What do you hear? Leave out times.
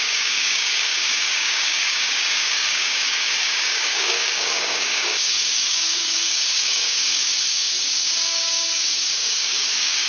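Coolant spraying with a steady, loud hiss inside a Brother Speedio M300X3 multi-tasking machine as it machines a metal part.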